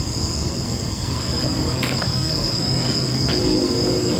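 Steady, high-pitched chorus of insects, with one light click about two seconds in.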